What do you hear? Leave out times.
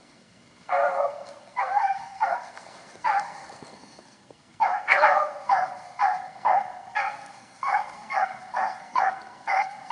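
Beagles giving tongue while running a rabbit: runs of short, repeated barks broken by brief pauses.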